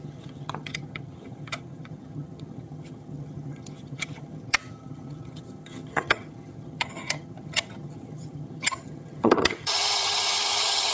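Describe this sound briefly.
Scattered small clicks and metal taps from changing the bit in a CNC trim router's collet and pressing its spindle lock, over a low hum.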